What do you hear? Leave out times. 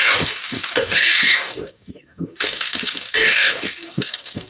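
Thin rice-batter crepe sizzling in oil on a hot iron tawa, with a metal spatula scraping and clicking against the pan as it is worked loose and lifted.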